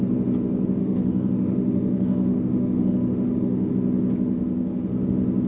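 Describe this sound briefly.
Simulated piston aircraft engine sound from an FNPT II flight trainer: a steady, even drone, with a few faint clicks.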